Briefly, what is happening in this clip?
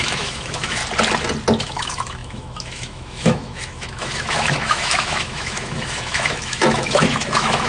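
Garlic chives being swished and rubbed by hand in a steel bowl of water: water splashing and sloshing, with small clicks and knocks.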